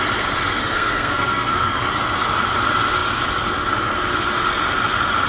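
Helicopter idling on the snow: a steady turbine whine over an even rush of noise, unchanging throughout.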